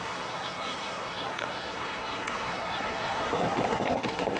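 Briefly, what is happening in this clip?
Outdoor roadside ambience: a steady hiss of background noise that slowly grows louder.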